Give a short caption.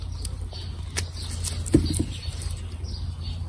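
Green walnuts being husked by hand with a small knife: faint scattered clicks and taps of the blade and husks over a steady low hum.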